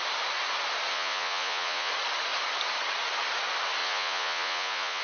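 Steady, even rushing of a river swollen and in flood after a thunderstorm.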